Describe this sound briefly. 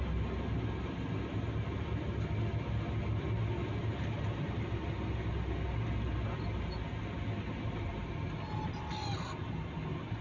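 Engine and road noise heard inside a moving vehicle's cabin: a steady low rumble.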